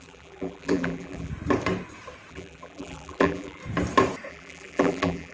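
Silicone spatula stirring and tossing shredded cabbage, onion and chicken in a nonstick pan: repeated scraping, clattering strokes, about one a second.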